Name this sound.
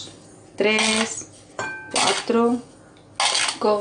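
spoon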